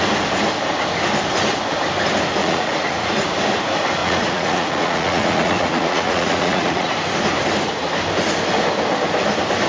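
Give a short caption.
JR Freight EF210 electric locomotive and its long train of container wagons passing at speed over a steel girder bridge. A loud, steady rumble of wheels on rail mixes with a rapid clickety-clack of the wheels striking the rail joints.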